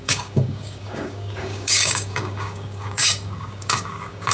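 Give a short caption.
Steel pan and utensil clinking and scraping as cooked carrot, tomato and green chilli pieces are scraped into a stainless steel mixer-grinder jar. It is a run of irregular clinks.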